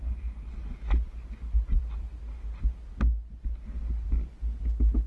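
Low rumble with scattered knocks and taps, picked up through the plastic whitewater kayak's hull that carries the camera as the paddler shifts in the boat on the grass; the loudest knock comes about two and a half seconds in.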